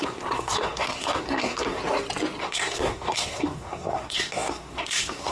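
Close-miked eating sounds: a mouthful being chewed with quick wet smacks and small crunching clicks, several a second, the chewing going on steadily throughout.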